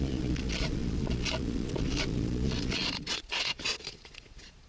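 Knife blade scraping and gouging out the inside of a dry agave stalk in short, irregular strokes, the loudest a little past three seconds in. A low rumble underneath stops about three seconds in.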